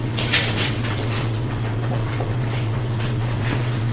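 Dry-erase marker squeaking in short strokes on a whiteboard, the loudest stroke about half a second in, over a steady low hum.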